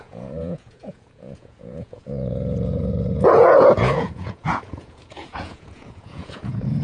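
Gray wolves growling at each other. A low growl breaks into a loud snarl about three and a half seconds in, and there is another low growl near the end.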